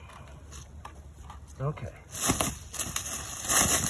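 Red-shouldered hawk beating its wings against dry fallen leaves: a run of flapping and leaf rustling starts a little past halfway and builds toward the end.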